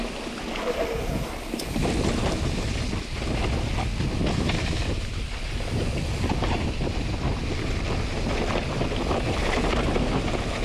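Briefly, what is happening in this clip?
Wind buffeting the microphone of a handlebar camera on a moving mountain bike, mixed with the rolling noise of the bike over soaked trail.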